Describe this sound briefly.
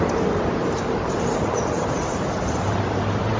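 Anna's hummingbirds at a feeder: a steady low whir of wings from birds hovering close by, with a few faint, very short high chip notes, over a constant background hum.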